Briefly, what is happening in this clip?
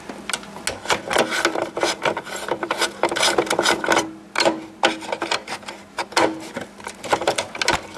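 Irregular clicking and clattering of hand tools, screw terminals and wiring being handled as wires are pulled out of an old RV power panel, over a faint steady hum.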